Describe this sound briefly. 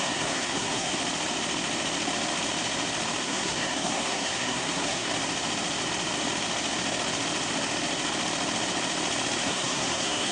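Rotax 912 flat-four aircraft engines driving pusher propellers on a ground run-up: running steadily at idle.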